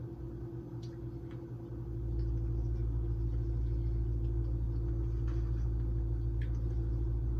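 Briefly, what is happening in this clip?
A steady low electrical hum from a kitchen appliance, with several even tones.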